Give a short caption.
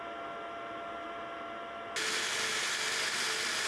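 Belt grinder sanding a steel axe head: a loud, steady abrasive hiss.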